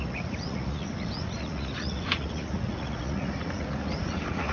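Birds chirping over a steady high insect drone and low wind rumble, with one sharp click about halfway through. Right at the end a hiss begins to rise as the smoke bomb catches.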